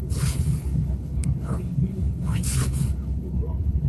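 Car windshield wipers, a little frozen, swishing across wet glass twice, about two seconds apart, over a steady low rumble from the moving car.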